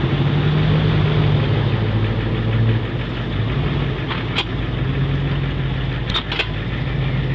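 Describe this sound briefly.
Engines of lifted Chevrolet 4x4 trucks running as they drive slowly past, the engine pitch rising and falling again and again. A few sharp clicks are heard along the way.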